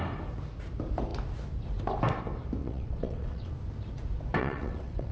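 A series of sharp knocks, the loudest about every two and a half seconds with fainter ones in between, each with a short ringing tail.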